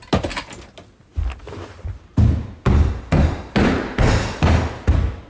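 Heavy footsteps thudding on a hardwood floor, a couple of light knocks first, then steady stomping steps at about two a second.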